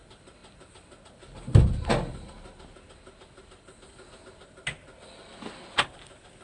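Two dull thumps close together about one and a half seconds in, then three short knocks later on, the last one sharp.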